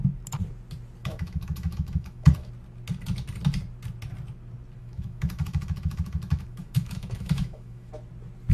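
Typing on a computer keyboard: quick runs of key clicks in several bursts with short pauses between.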